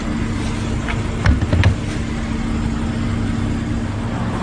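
Rear seatback of a 2015 BMW M235i Convertible being released and folded down from the trunk: a light click about a second in, then a sharp knock and a second knock just after as the latch lets go and the seatback drops. A steady low hum runs underneath.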